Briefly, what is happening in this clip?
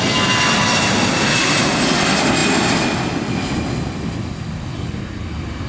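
Airbus A320's twin jet engines at high power as the airliner rolls down the runway on its takeoff run.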